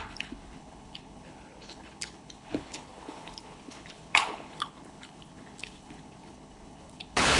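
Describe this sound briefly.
Chewing with scattered light clicks of a metal spoon against dishes.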